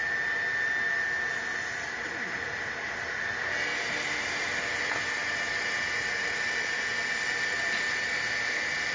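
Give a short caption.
A 4 HP, 18,000 RPM spindle of a CNC router running as the head moves across a plastic sheet, most likely routing it. It gives a steady high whine over an even rushing noise, and the whine shifts slightly up or down in pitch a few times.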